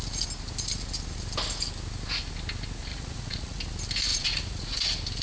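Scattered light clicks and small scuffs over a steady low rumble, heard through the microphone of a small action camera strapped to a stationary RC crawler. The clicks come in loose groups, a few more of them near the end.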